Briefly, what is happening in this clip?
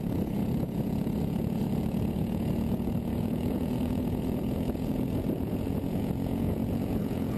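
Racing kart engine running hard at high revs, heard from on board the kart.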